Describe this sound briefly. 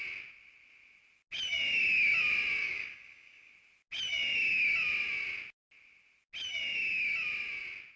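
A bird of prey's scream.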